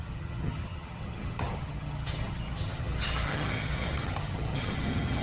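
Scattered light taps, clicks and low knocks, footsteps and handling on a concrete floor, over a steady low hum.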